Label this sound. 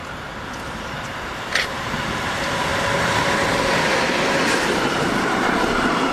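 freight train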